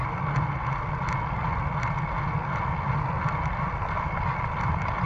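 Steady rumble and rush of travel noise, road and wind, picked up by an action camera mounted low on a vehicle riding along a paved road. A few faint clicks, with one sharper click about five seconds in.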